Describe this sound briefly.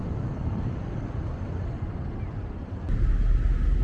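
Steady road and traffic noise from a car driving through city streets.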